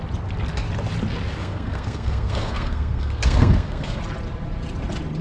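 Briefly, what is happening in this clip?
Choppy water slapping against an aluminium fishing boat's hull, with wind on the microphone. There are a couple of sharp knocks.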